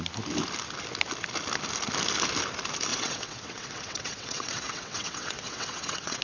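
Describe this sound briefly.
Low, uneven rustling and crinkling of a jacket's fabric rubbing against the microphone, swelling a couple of times, with a few short spoken words between.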